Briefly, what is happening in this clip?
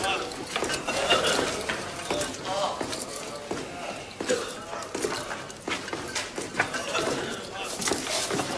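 Indistinct voices in the background, with scattered small clinks and knocks throughout.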